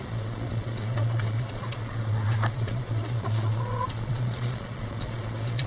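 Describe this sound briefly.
Hens pecking at a hanging cabbage, with many short sharp pecking taps and a few clucks, over a steady low hum.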